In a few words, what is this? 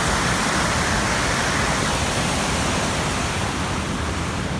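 river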